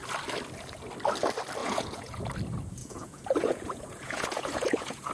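Water splashing and sloshing in a plastic kiddie pool as a German Shepherd moves around in it, in irregular bursts.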